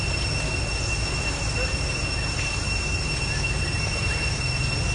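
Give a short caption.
Outdoor ambience: a steady high-pitched insect drone over a low rumble.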